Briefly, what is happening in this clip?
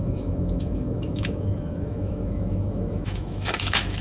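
Flatbread being torn into pieces by hand over a bowl of soup, a long run of sharp crackles and tearing sounds.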